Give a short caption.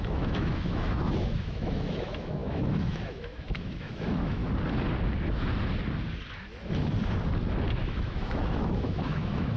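Wind rushing over the microphone of a skier's camera and skis hissing through snow during a descent.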